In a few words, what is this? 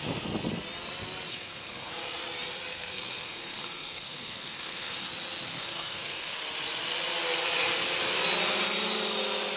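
quadcopter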